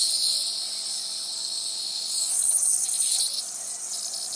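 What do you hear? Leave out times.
A steady, high-pitched insect chorus.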